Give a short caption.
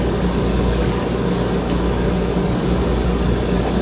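Steady mechanical room hum, like a running fan, with a few faint, soft clicks scattered through it.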